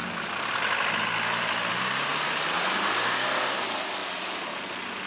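Land Rover Discovery engine revving hard while its wheels spin in deep mud, with tyres flinging mud and water. The vehicle is stuck and being driven out under full power. The engine pitch climbs, then eases off about four seconds in.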